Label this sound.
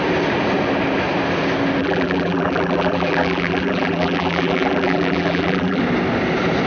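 train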